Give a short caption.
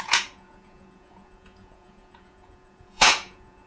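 Metal hammer and trigger of an M945 gas airsoft pistol clicking as they are worked by hand.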